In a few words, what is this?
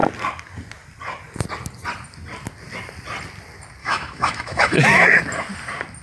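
dog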